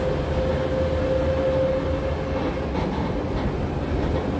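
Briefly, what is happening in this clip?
Moscow metro train pulling away and picking up speed.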